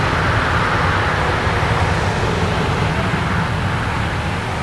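Boeing 787's Rolls-Royce Trent 1000 turbofans running at low thrust as the airliner taxis: a steady low rumble with a hiss above it, easing slightly near the end.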